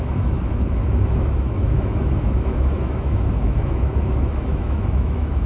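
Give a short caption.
Steady low rumble of road and tyre noise from a car cruising at freeway speed, heard from inside the cabin.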